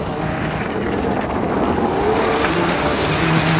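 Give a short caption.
Subaru Impreza rally car's flat-four engine at high revs on a gravel stage, its pitch rising and falling with gear changes.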